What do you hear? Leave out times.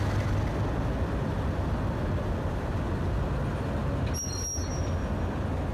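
Two ex-NSW 442 class diesel-electric locomotives, ALCO V12-engined, running loud and steady at close range.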